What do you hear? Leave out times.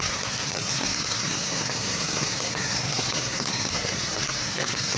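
Steady rain falling, a dense patter of many individual drops.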